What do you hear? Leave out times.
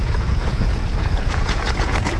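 Mountain bike rattling and clattering over a rough downhill trail at speed, with many short knocks, under a heavy wind rumble on the microphone.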